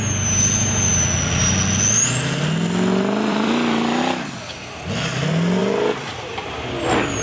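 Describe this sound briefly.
Mega truck's engine pushing through deep water, running steadily under load.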